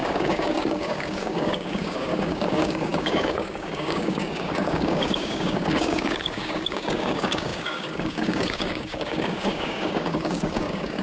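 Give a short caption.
Specialized Turbo Levo electric mountain bike rolling down a rocky dirt singletrack: a continuous rattle of tyres over stones and soil with many small knocks from the bike's frame and chain.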